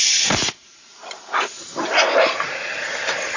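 Hobart AirForce 40i plasma cutter cutting through 3/16-inch aluminum flat bar: a loud steady hiss that stops abruptly about half a second in. A quieter hiss of air from the torch follows, with a few light clinks of metal.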